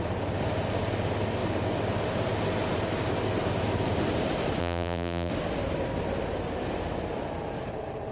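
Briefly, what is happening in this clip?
Suzuki Boulevard C50's 805 cc V-twin engine running under way, heard from a camera clamped to the front bumper, with wind and road noise.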